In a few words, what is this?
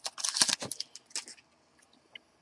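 foil wrapper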